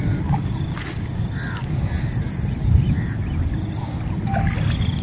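Wind rumbling on the microphone by open water, with a few faint, short bird calls.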